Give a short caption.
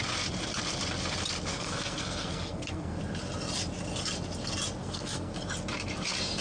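A person chewing French fries with wet mouth clicks, smacks and soft crunching, many short sharp clicks scattered through.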